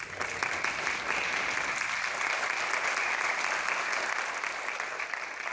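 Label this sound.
applause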